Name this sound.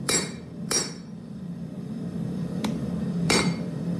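hammer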